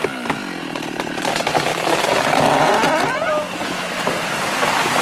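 Chainsaw running as it cuts through a tree trunk, with many sharp cracks. Near the end comes a burst of rushing noise as the tree comes down.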